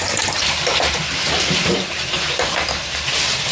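Tap water running into a basin of vegetables while hands rinse and rub them, with small splashes. It cuts off near the end.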